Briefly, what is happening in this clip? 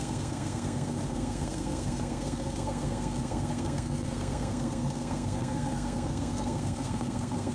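Steady hum of a small electric motor running, holding several even tones without change, over a faint even hiss.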